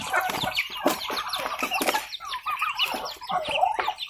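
Chickens clucking: a steady flurry of short, quick calls from several birds, overlapping one another.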